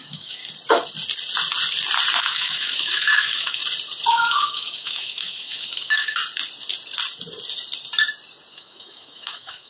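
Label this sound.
frying sizzle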